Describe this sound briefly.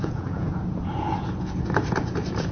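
Wooden craft stick stirring resin mixed with gold paint in a paper cup: faint scraping and light taps against the cup wall, over a low steady hum. The mixture has gone thick with the added paint.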